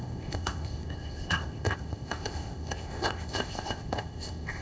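Light clicks and taps of a makeup powder compact and its cardboard packaging being handled, with two sharper knocks, one under a second in and one about one and a half seconds in.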